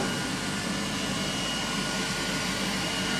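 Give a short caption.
Pre-WWII Brown Boveri welder-generator running: the three-phase induction motor and the DC dynamo on its shaft make a steady hum and whine.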